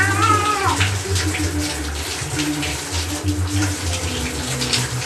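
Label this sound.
cat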